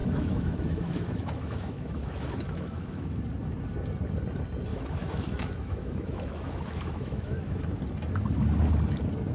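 Wind rumbling on the microphone over open water, with water lapping and a few short splashes of a paddle being dipped.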